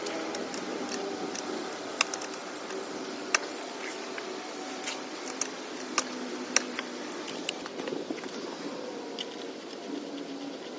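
Scattered sharp clicks and taps of hand work with a screwdriver on black plastic pond pipe fittings, over a faint steady background hum.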